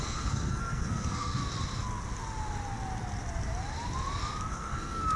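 An emergency-vehicle siren wailing: a single tone that rises over about a second and then falls slowly over about three seconds, cycling twice, over low rumbling background noise.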